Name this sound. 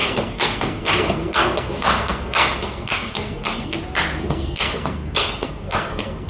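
hand clapping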